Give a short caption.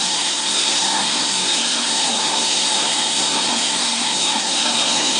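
The turbine engine of the 'Jet Cadet', a 1967 Cub Cadet 125 garden tractor converted to a 60-horsepower, 64,800 rpm turbine, running with a loud rushing exhaust and a steady high whine.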